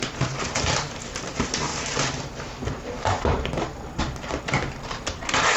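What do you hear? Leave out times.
Plastic wrap and foil pack wrappers crinkling and tearing as a box of trading cards is unwrapped and its packs are ripped open, in irregular crackly bursts.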